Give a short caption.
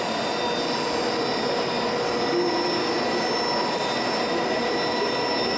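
Colliery winding engine running, its large grooved cable drum turning: a steady machine whine of several held high tones over even mechanical noise.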